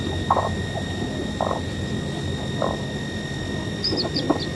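A broody hen giving short, low croaking growls about once a second as a hand reaches under her, then a newly hatched chick peeping in a few high, falling cheeps near the end.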